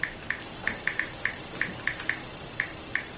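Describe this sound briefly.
Samsung Galaxy Tab E tablet's on-screen keyboard clicking faintly with each key tap as a password is typed.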